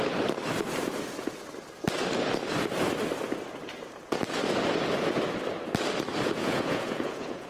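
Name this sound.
firework cake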